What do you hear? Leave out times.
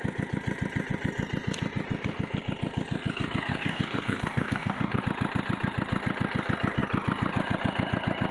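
Small engine of a water pump draining a pond, running steadily with a fast, even beat.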